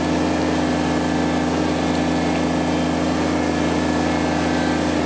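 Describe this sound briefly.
Kubota BX23S compact tractor's three-cylinder diesel engine running at a steady speed while the loader grapple works.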